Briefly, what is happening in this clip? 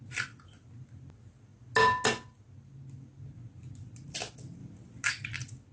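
Eggs cracked against the rim of a glass mixing bowl: a few sharp taps.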